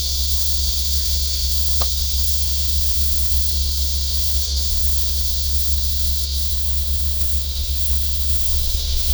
五結鄉季新村, Yilan County - In the woods
In the woods, Hot weather, Cicadas, Birdsong